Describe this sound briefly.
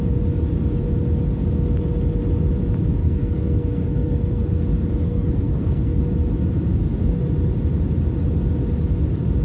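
Airliner cabin noise on final approach: a loud, steady rumble of engines and airflow with a constant hum.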